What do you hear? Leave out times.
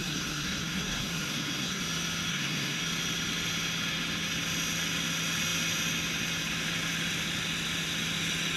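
Vintage combine harvester running steadily at close range: a constant engine-and-machinery drone with a steady low hum and no changes in pitch or load.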